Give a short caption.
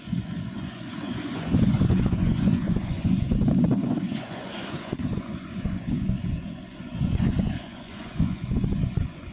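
Wind buffeting the microphone in irregular gusts, a low rumble that swells and drops over a steady high hiss.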